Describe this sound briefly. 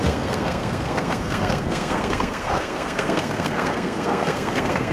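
Whitewater rushing and splashing against a surfboard right beside the board-mounted camera, with wind buffeting the microphone. A steady rush broken by many small slaps of water.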